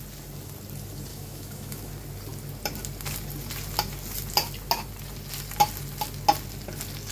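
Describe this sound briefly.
Thin slices of beef sizzling in a hot pan.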